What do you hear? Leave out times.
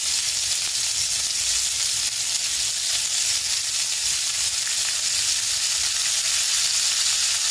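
Cubes of raw pork sizzling in hot rendered bacon and pork fat in a tagine.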